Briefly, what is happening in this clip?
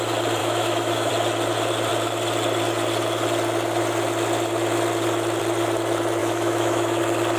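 Rice combine harvester running steadily, its engine and threshing machinery making a constant hum, heard from on top of the machine beside the grain tank.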